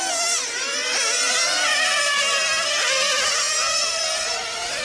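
Several 1/8-scale nitro on-road RC cars with small glow engines running at high revs. Their overlapping whines rise and fall in pitch as the cars accelerate and lift off through the corners.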